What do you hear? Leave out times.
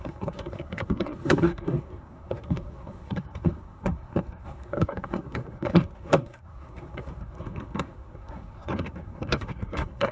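Plastic glove box of a 2009 Toyota Camry clicking and knocking as it is fitted back onto its retaining clips and plastic rods and swung shut: many irregular sharp clicks and knocks, some louder than others.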